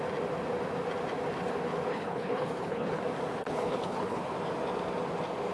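Steady cabin noise inside an Airbus A320 in flight: the engines' drone and rushing airflow, with a constant hum running underneath.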